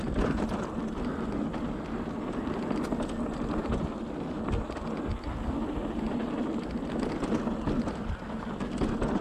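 Kona Satori mountain bike rolling fast over a dirt singletrack: a steady rush of tyre noise on dirt, with many small clicks and rattles from the bike as it runs over bumps.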